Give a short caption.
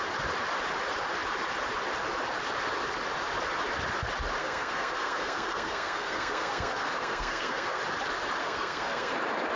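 A river flowing steadily.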